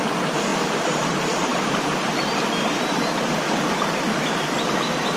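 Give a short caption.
Small trout creek running steadily over shallow riffles: an even rush of flowing water.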